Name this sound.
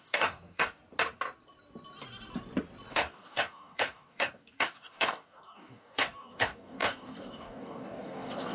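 hammer on anvil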